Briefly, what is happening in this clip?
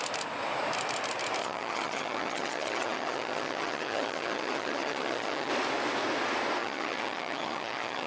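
Shonan Monorail 5000-series suspended monorail train running along its elevated track beam.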